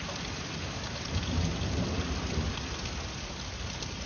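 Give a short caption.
Heavy thunderstorm rain pouring down steadily.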